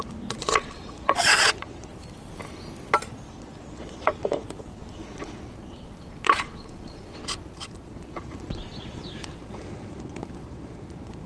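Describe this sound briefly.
Chef's knife slicing and dicing an onion on a wooden cutting board: scattered sharp knocks of the blade on the board.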